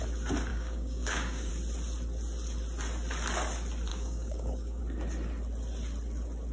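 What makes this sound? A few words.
small motor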